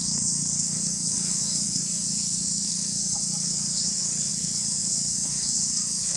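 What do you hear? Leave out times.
Steady high-pitched drone of insects over a rural field.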